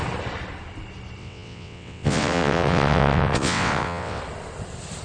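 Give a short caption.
A rack of 1.75-inch canister salutes firing in sequence.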